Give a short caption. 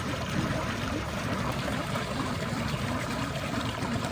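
Water pouring from a fish pond's outlet pipe and splashing into a muddy pool below, a steady rushing flow. The outlet runs again after being cleared of a blockage.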